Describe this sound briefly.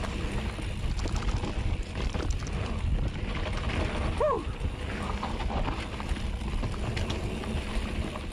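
Wind buffeting the helmet-camera microphone over the tyres of a Polygon Siskiu T8 mountain bike rolling fast on a dirt trail, with the bike's frequent clicks and rattles over the bumps.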